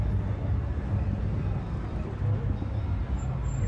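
Street traffic noise: a steady low rumble of vehicles on the road, with voices of people close by.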